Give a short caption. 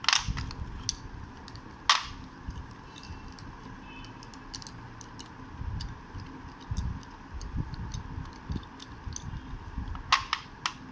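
Slate pencils and small slate cubes clicking and clacking against each other and the hard tabletop as they are picked up and handled, in irregular sharp clicks, some in quick clusters.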